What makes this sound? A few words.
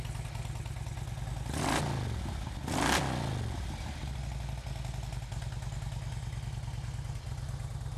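motorcycle engine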